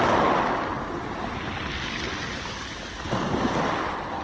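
Small waves washing in over shallow water at the shoreline. One surge is loudest at the start and eases off, and another comes in a little after three seconds in, with wind on the microphone.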